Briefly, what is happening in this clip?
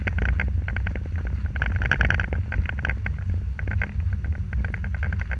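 A Pontiac car driving: a steady low rumble of engine and road noise.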